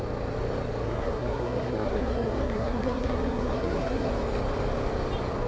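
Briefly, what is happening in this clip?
BMW G310 GS single-cylinder motorcycle engine running while riding in city traffic, its note rising and falling a little with speed, under steady wind noise on the microphone.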